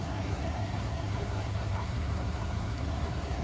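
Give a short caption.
Front-loading washing machine running with its drum turning: a steady low hum with a rapid flutter and a faint, even higher whine over it.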